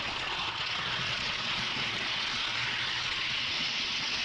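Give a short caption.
Steady hissing rumble of an HO-scale model train rolling along its track, heard from a camera riding on the train, with a few faint clicks.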